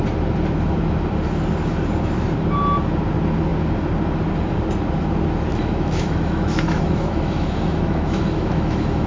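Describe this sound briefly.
Steady drivetrain hum of an Orion VII Hybrid first-generation transit bus, heard from inside the cabin.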